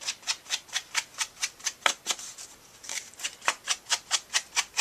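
Stamping sponge dabbed quickly against glossy white paper, blending ink onto its edges: a run of light pats, about six a second, with a short pause a little past the middle.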